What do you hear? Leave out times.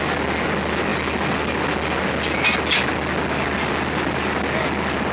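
Diesel locomotive engine running at idle close by: a loud, steady din over a low hum.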